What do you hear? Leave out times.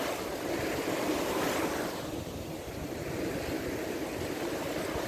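Sea surf.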